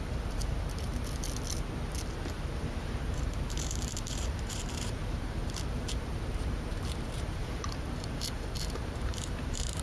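Straight razor scraping through lathered stubble in short, faint strokes, with a quicker run of strokes about four seconds in.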